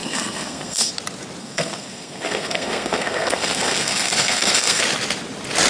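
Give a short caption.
Dry twigs and dead leaves rustling and crackling as they are gathered and handled by hand on the forest floor.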